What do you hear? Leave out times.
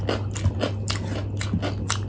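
Close-up chewing of rice mixed with dal and fried vegetables, eaten by hand, with many small mouth clicks and some crunching. A steady low hum runs underneath, changing pitch and loudness several times.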